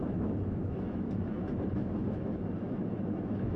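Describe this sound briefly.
Train running along the track, heard from inside the driver's cab: a steady rumble of wheels on rails with occasional faint clicks.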